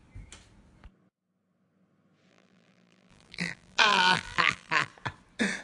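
Speech only: a brief gap of near silence, then a man's voice starts talking about halfway through.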